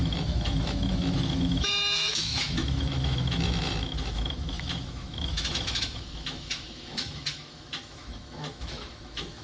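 Cab of a classic NMBS electric multiple unit running on the rails: a heavy low rumble that drops off suddenly about two seconds in, together with a short high beep. The running sound then fades steadily, with scattered sharp clicks.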